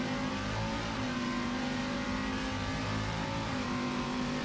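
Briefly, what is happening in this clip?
A 700 hp C10 pickup drag truck's engine running at full throttle down the drag strip, heard from inside the cab.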